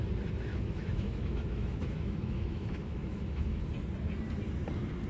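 Low, steady engine and road rumble of a shuttle van, heard from inside its cabin as it moves.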